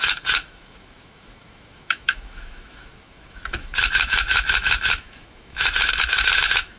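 Airsoft rifle firing: three sharp single shots, then two more, then two full-auto bursts of about a second each at roughly eight shots a second.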